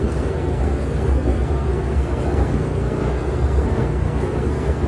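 LG washing machine running with a steady low hum and rumble.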